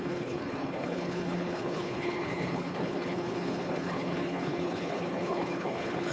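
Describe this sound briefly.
Yellow 115-series electric train rolling slowly along a platform, with a steady running hum from its motors and wheels.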